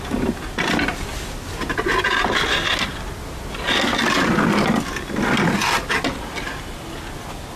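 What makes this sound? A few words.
hammer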